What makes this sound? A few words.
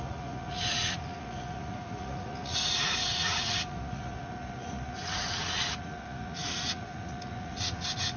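aerosol spray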